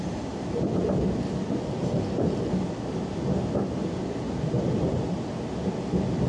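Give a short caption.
Interior rumble of a Talent 2 electric multiple unit running through a station's pointwork, with the wheels knocking irregularly over points and rail joints over a steady low hum.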